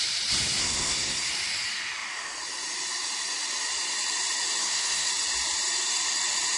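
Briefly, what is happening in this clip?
Compressed air at about 100 psi rushing through a 1/4" Stedlin full-flow quick-connect plug in a Milton universal coupler, flowing about 29.5 CFM.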